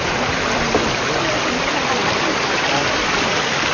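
Rocky mountain stream flowing over stones in small cascades, a steady wash of water.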